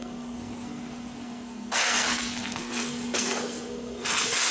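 Two loud bursts of compressed-air hiss, each about half a second, one about two seconds in and one near the end. Under them runs a steady low hum that stops a little past halfway.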